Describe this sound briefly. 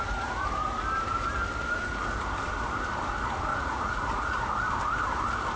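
Emergency vehicle siren wailing.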